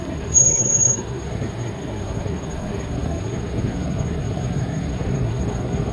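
Low steady rumble of slow road traffic, cars idling and creeping forward at close range, with wind on the microphone. About half a second in comes a short high-pitched squeal lasting about half a second, louder than everything else.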